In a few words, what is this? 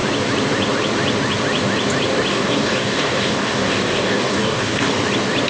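camera autofocus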